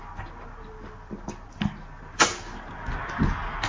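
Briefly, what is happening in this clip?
Close-up eating sounds.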